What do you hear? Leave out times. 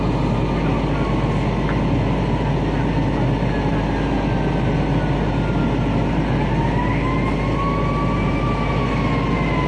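Fire engine's engine running steadily at the scene, a loud constant drone, with a siren sounding over it.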